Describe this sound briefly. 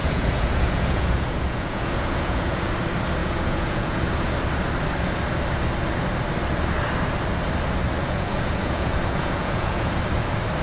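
Steady low rumble with a faint hum.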